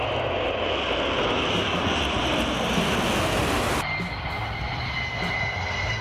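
Jet aircraft flying past: a rushing engine noise that swells to a peak about three and a half seconds in, then cuts off suddenly to a steadier jet sound with a thin high whine.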